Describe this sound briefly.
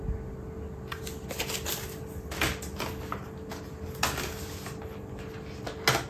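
Handling noise from unboxing a foldable phone: scattered taps, clicks and rustles of the phone and its packaging being handled, with a few sharper knocks.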